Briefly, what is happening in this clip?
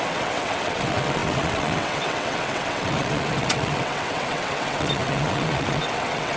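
Steady road and engine noise heard from inside a vehicle cruising on a highway.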